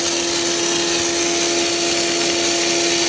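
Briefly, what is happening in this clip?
Steady hiss and crackle of arc welding on a gantry welding portal running a seam along a steel beam, under a steady droning machine hum.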